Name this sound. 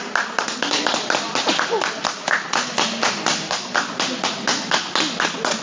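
hand clapping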